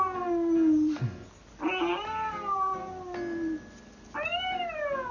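Cat meows played by Amazon Alexa on a Fire TV Stick through the TV's speaker: three long meows, each rising briefly and then falling in pitch.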